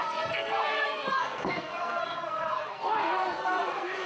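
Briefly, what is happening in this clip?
Wrestling crowd shouting and cheering, many voices overlapping, some of them high-pitched.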